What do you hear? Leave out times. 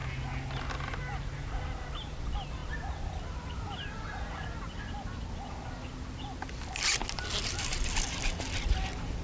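Fishing rod and baitcasting reel being handled and reeled in.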